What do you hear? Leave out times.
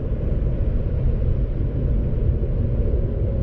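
Steady low rumble of a moving car: road and wind noise.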